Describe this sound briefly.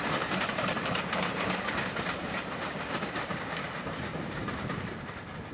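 A passenger train hauled by BR Class 31 diesel locomotives.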